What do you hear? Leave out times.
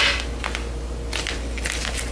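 Gloved hands handling and shaping a ball of warm sugar dough, giving scattered small crinkling clicks and creaks, with a few louder ones, over a faint steady hum.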